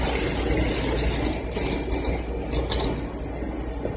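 Red fruit punch poured from a plastic jug into a drink cooler already full of punch and orange slices, a steady splashing pour that tapers off near the end.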